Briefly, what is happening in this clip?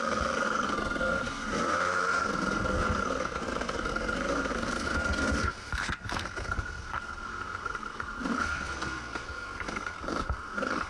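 Kawasaki KDX two-stroke dirt bike engine being ridden on a rough trail, revving up and dropping back again and again as the throttle is worked, with scattered knocks and rattles from the bike over bumps.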